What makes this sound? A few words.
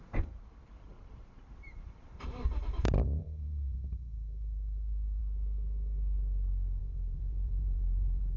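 car exhaust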